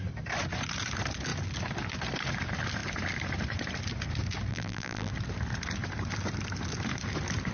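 Collapsible utility wagon being pulled on hard plastic wheels over asphalt and then concrete sidewalk: a steady rolling rumble with many quick clicks and rattles from its frame and load.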